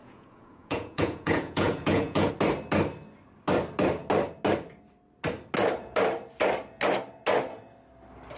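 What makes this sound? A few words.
hammer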